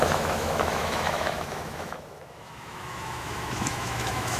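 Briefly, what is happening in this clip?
Diesel-electric freight locomotives' engines running steadily with a low drone.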